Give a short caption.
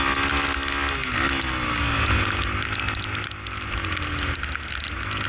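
Yamaha Lander 250's single-cylinder four-stroke engine running under way, heard through heavy wind noise on the microphone.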